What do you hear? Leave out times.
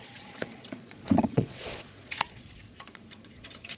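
Baitcasting fishing tackle being handled: a series of sharp metallic clicks and light knocks from the reel and rods.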